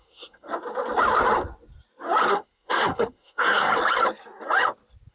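Radio-controlled rock crawler's electric motor and drivetrain whirring in about five short throttle bursts as it tries to climb a rock pile.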